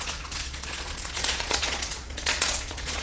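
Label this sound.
plastic bag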